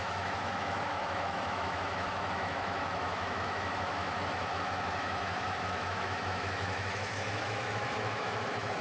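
Canadian Pacific EMD four-axle diesel road switcher's engine working under power as the locomotive moves off past the camera, a steady heavy drone mixed with the rattle of the running gear.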